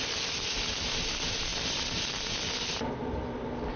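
Frying pan of chopped garlic, tomatoes and hot pepper in olive oil sizzling while flaming over a gas burner: a steady loud hiss that cuts off suddenly about three seconds in, leaving quiet kitchen room tone.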